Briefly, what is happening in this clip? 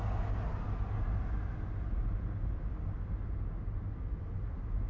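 Car driving along: a steady low rumble of engine and road noise.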